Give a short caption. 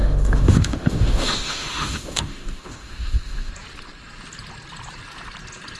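Small waves lapping and splashing against a fishing boat.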